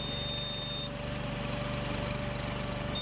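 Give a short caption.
A tracked car-moving crawler running with a steady mechanical drone.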